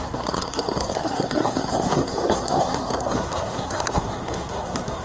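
Hoofbeats of a palomino Quarter Horse gelding being ridden around a sandy dirt arena, a run of uneven dull knocks.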